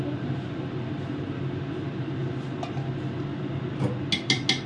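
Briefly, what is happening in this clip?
Metal cookware clinking.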